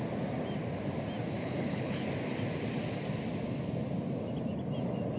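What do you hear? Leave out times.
Ocean surf breaking on a sandy beach.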